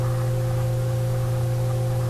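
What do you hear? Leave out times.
Steady low electrical hum of a microphone recording setup.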